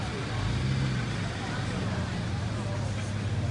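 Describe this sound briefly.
Street noise: a vehicle engine running steadily, with people talking indistinctly in the background.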